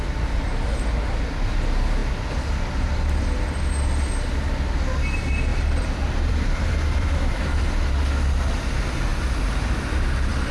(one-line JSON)
{"title": "Tanger, Place du 9 Avril 1947", "date": "2011-04-04 11:40:00", "latitude": "35.78", "longitude": "-5.81", "timezone": "Africa/Casablanca"}